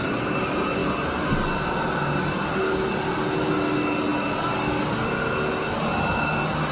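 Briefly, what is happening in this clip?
Royal commercial upright vacuum cleaner running steadily while being pushed over carpet, its motor giving a continuous drone with a steady high whine on top. It is the dry pre-vacuum pass that pulls loose soil from a heavily soiled carpet before cleaning.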